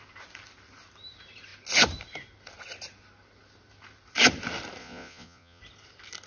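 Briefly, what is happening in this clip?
Straps on a roof-mounted Rhino Rack Batwing awning being undone.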